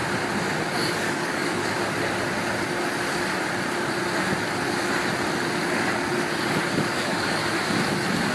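Water taxi motorboat underway: a steady engine hum under the rush of water past the hull, with wind buffeting the microphone.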